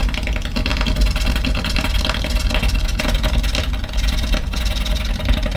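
A coin's edge scraping rapidly back and forth over the scratch-off stickers on a paper savings-challenge card: a steady dry scratching made of many quick strokes.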